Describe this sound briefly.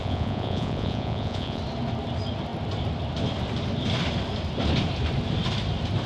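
Cabin noise of a Mercedes-Benz Citaro articulated city bus under way: a steady low rumble of engine and tyres.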